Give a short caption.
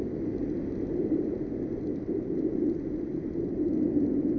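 Muffled, steady rumble of wind and road noise picked up by a handlebar camera on a Yamaha NMAX scooter riding on a wet road.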